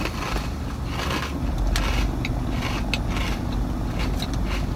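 A mouthful of Crunchy Cheetos being chewed, with scattered soft crunches.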